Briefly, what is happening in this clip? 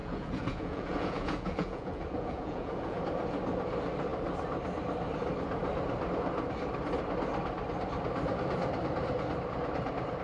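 A 1992 Morrison-Knudsen 3200-series subway car, heard from inside, running steadily at speed: continuous wheel-on-rail rumble with a steady hum from its General Electric 1262A4 traction motors.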